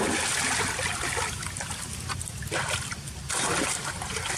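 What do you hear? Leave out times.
Young macaques splashing and paddling in a pool of still water: irregular sloshes and splashes.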